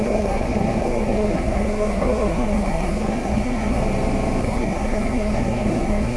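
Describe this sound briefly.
Scania K320UA bus's five-cylinder diesel engine running steadily, its tones drifting slowly in pitch.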